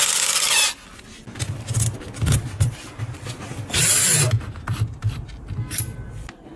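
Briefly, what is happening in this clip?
GardenJoy 21V cordless drill/driver's motor running in four short bursts while a gloved hand grips the keyless chuck, spinning it to lock or release a bit. Sharp handling clicks come before the first burst and between the runs.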